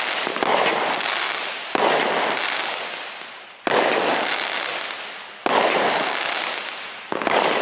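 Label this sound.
firework cake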